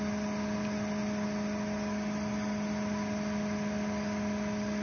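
Homemade wood-gas burner running steadily: the small computer fan that blows the gasifier hums, over the even hiss of the gas burning in a blue flame.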